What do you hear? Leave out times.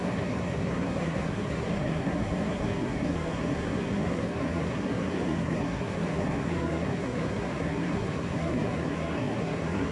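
Bristell NG5 ultralight's piston engine and propeller in steady cruise, heard inside the cabin: a loud, unchanging drone with a low hum over a rushing hiss.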